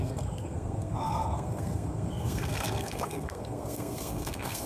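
Shallow water sloshing and lapping at the edge of the bank over a steady low rumble, with a few light clicks and rustles about three and four and a half seconds in.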